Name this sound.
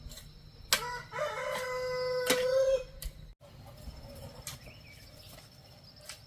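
rooster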